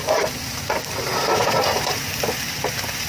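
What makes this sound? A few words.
spatula scraping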